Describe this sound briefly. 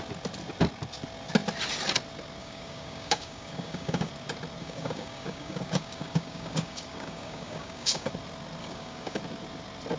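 Screws being undone with a hand screwdriver and the casing of an electrosurgical unit being handled as it is opened: scattered clicks, taps and knocks.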